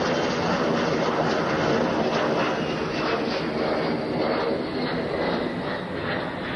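Engine noise of a twin-boom display aircraft flying past overhead: a loud, steady drone with many held tones, taking on a regular pulsing in its upper range midway and easing slightly near the end.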